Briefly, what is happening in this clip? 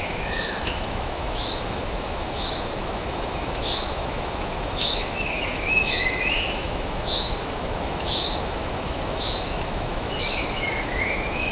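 Woodland birdsong.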